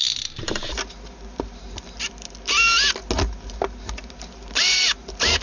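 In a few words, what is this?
toy train motor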